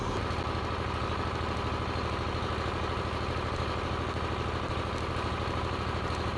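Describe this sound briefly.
A small generator engine running steadily at constant speed.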